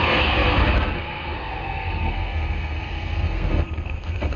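Chevy LUV drag truck's Chevy V8 engine running, heard from inside the cab. It is loud for about the first second, then drops to a quieter, steady rumble.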